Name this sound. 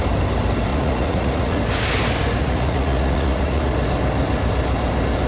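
locomotive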